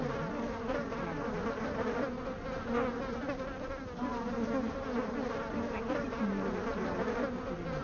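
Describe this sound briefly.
Dense, steady buzzing of a swarm of insects, many wings droning together at once.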